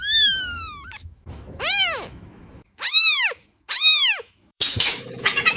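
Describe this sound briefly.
Very young kittens mewing, five high-pitched cries in a row. The first two slide downward and the last three rise and fall.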